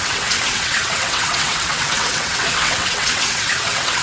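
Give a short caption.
Rainwater draining into a storm drain: a steady trickle and splash of water running down into the sewer below, with many small drips.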